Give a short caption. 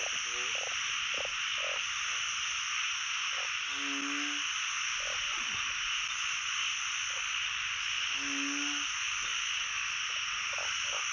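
A pond full of frogs calling in a breeding chorus. Short, pulsing croaks stand out over a dense, steady trilling chorus.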